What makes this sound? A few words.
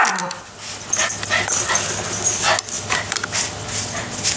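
puppy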